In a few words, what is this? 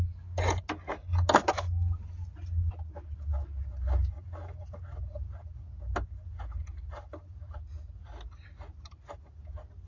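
wrench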